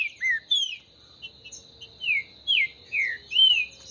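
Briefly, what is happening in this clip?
Green-winged saltator (trinca-ferro) singing in four bouts of quick sliding notes, over a steady high insect drone.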